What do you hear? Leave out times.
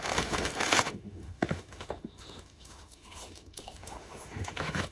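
Fast-food paper packaging crinkling and a ketchup packet being torn open, in irregular bursts.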